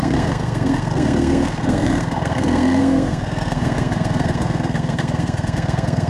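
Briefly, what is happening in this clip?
Motorcycle engine running steadily while riding, its note swelling briefly now and then.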